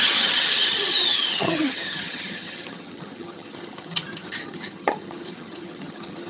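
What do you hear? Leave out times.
Electric random-orbit sander running against wood.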